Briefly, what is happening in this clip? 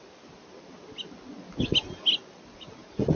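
House finches chirping.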